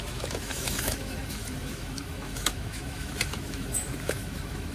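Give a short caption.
Inside an RER commuter train underground: a steady low rumble with scattered clicks and rattles from the carriage.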